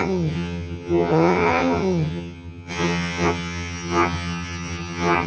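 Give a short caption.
Kawasaki Z900's inline-four engine revved through a Villain slip-on exhaust canister on a mid-pipe: a string of quick throttle blips, each rising and falling in pitch.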